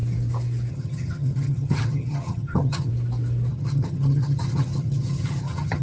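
Knife cutting through the crisp meringue crust of a pavlova: small scattered crackles and scrapes, with one sharper click about two and a half seconds in, over a steady low hum.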